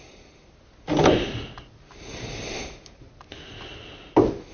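Mostly quiet, with faint breath sounds about a second in and again around two and a half seconds in, and a brief short handling noise near the end.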